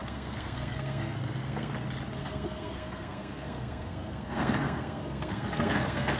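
Heavy diesel engine of a dump truck running steadily at idle, with a louder rush of noise a little before the midpoint and again about a second later.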